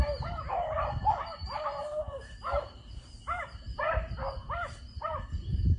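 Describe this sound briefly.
A pack of beagles baying together while running a jumped rabbit, many voices overlapping.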